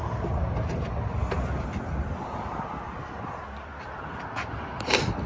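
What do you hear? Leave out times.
Rear liftgate of a 2019 Ford Escape being unlatched and raised: a few sharp clicks.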